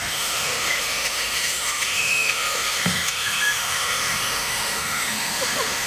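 Steady workshop tool noise, a continuous rasping sound, with a few short knocks about half a second in, midway and near the end.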